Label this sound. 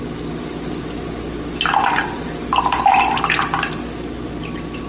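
pouring liquid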